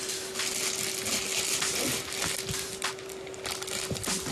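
Thin clear plastic bag crinkling in irregular faint crackles as a network switch is worked out of it by hand.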